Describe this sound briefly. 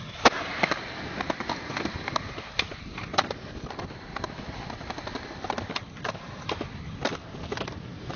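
Skateboard wheels rolling on concrete and pavement, with a string of sharp clacks as tricks are popped and the board lands.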